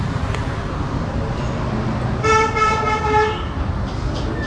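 A vehicle horn sounds once, a steady single-pitched toot lasting about a second, over the low rumble of street traffic.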